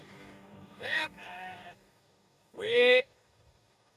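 Sheep bleating: a few separate bleats from the flock, the last and loudest about three seconds in.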